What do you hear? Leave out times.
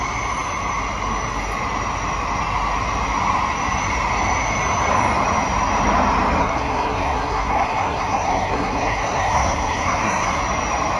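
Kawasaki & CSR Sifang C151B metro train running through a tunnel, heard from inside the carriage.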